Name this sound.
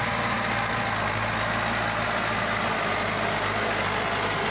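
tractor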